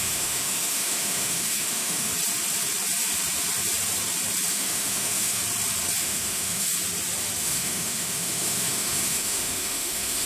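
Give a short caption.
Hardware weighing and packing line running: vibratory bowl feeders and conveyors shaking small metal parts such as screws, making a steady, high, hissing metallic rattle.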